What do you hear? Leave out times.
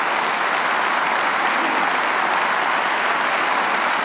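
An audience applauding with steady, sustained clapping.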